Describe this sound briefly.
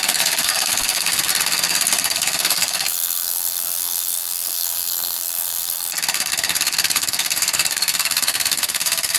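Ryobi One+ 18 V cordless impact wrench hammering rapidly on a car wheel nut tightened to 173 Nm, on its lowest power setting.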